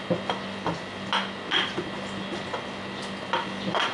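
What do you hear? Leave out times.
Wooden rolling pin clicking and knocking as it rolls out and is lifted off a disc of bun dough on a silicone mat: a few sharp clicks, mostly in pairs.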